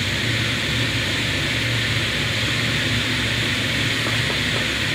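Steady hiss of background noise and microphone self-noise, with a faint low hum underneath; nothing else happens.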